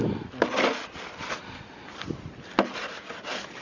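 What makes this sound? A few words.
snow shovel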